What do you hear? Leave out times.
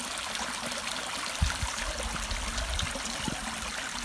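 Small shallow stream trickling and running over stones, a steady even rush of water.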